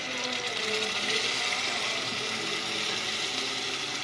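Tomato sauce pouring from a glass jar into a pot of hot oil with frying onion and garlic; the oil sizzles with a steady hiss.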